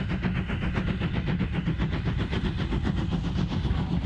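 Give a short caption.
LSWR T9 4-4-0 steam locomotive No. 30120 working a passenger train past at speed.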